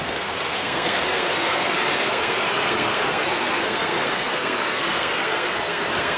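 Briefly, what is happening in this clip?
Ocean surf breaking and washing up a sandy beach.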